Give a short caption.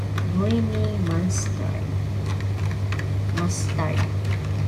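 A metal spoon clicking and scraping against a small glass jar as grainy mustard is scraped out of it, a run of irregular light clicks, over a steady low hum.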